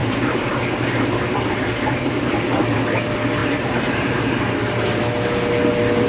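Steady low hum of fish-room equipment, with light water sloshing and dripping as gloved hands lift a dead stingray out of the aquarium. A faint steady tone joins about four and a half seconds in.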